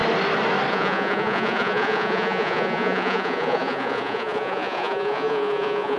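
Several racing snowmobiles' two-stroke engines running hard, the engine pitch wavering and rising about halfway through as the sleds race past.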